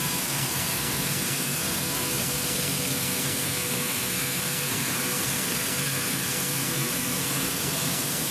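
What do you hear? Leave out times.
CNC machining centre's spindle running a CBN ball end mill in a light finishing cut on hardened 60 HRC die steel, with oil-mist coolant spraying: a steady hiss over a steady machine tone.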